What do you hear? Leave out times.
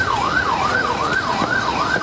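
Emergency vehicle siren in a fast yelp.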